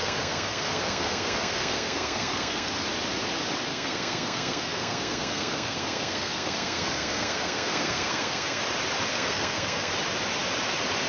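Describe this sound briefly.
Loud, steady rush of a mountain brook cascading over boulders and falling through a narrow rock gorge.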